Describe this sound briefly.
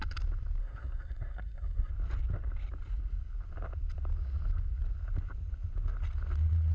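Wind buffeting the action-camera microphone as a snowboard runs down a snowy slope, a steady low rumble, with the board scraping and clicking over the snow.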